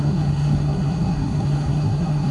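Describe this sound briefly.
Carrier 38QCA065 air conditioner outdoor unit running with a steady hum, with a few sharp clicks.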